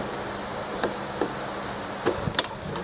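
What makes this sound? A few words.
plastic fittings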